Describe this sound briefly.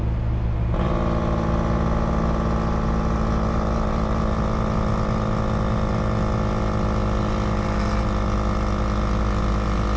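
Brockway 260 truck's diesel engine running steadily at highway cruise, heard from inside the cab with road noise.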